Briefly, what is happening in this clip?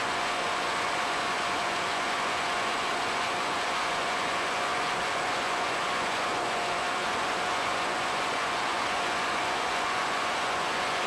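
The electric pusher motor and propeller of a Multiplex Easystar model plane running at steady throttle. It makes a constant whine over a loud, even rush of air and hiss.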